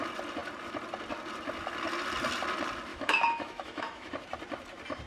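Well-digging crane's winch running with an even ticking of about four a second while a worker is lowered into the well in its bucket. About three seconds in comes a sharp metallic clink, the loudest sound, after which the running is quieter.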